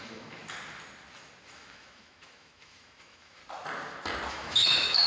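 Table tennis ball in play after a quiet pause: from about two-thirds of the way in, the serve and rally give a quick string of sharp clicks off bats and table, some with a short ringing ping.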